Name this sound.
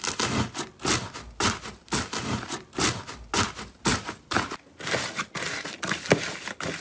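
slime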